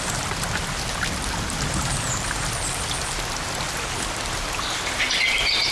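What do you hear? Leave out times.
Steady rain falling in a forest.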